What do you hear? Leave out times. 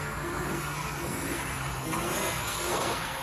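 Pickup truck doing donuts: its engine held at high revs while the tyres spin and squeal on the asphalt, throwing up thick tyre smoke.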